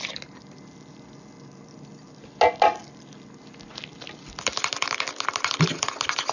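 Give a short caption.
Water and milk poured from a cup into a ceramic bowl of flour, with two sharp clinks of crockery.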